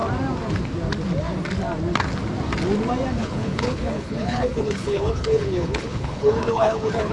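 Voices talking and calling out, with a few short clicks or knocks among them.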